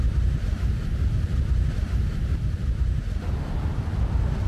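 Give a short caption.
Loud, steady, low rumbling outdoor noise with no clear pitch, like city traffic and wind on the microphone, with no single distinct event in it.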